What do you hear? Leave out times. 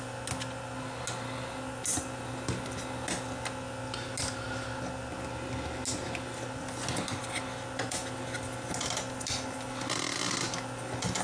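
Scattered light clicks and taps of hands and a screwdriver working on a Sony TC-WE435 cassette deck's plastic transport mechanism while a rubber drive belt is fitted.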